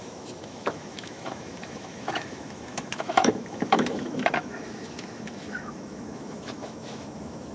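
Clicks and clatter of a hand-held A/C oil injector and its hose coupler being unhooked from the low-side service port, densest a little past the middle, over a steady background hum.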